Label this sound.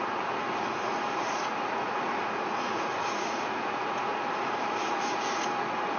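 knife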